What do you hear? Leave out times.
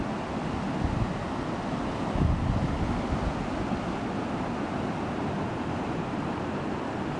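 A river rushing through a rocky gorge: a steady, even roar of water with no break, with a flickering low rumble underneath.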